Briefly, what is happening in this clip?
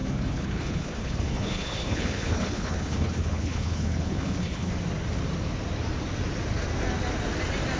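Roadside street traffic rumbling.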